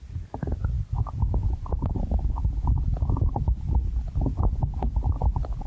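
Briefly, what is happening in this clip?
Hands cupping, rubbing and patting the silicone ears of a binaural microphone. This gives a deep, muffled sound with a dense run of soft pats and skin-on-silicone contact noise, swelling and easing as the palms close over and open from the ears.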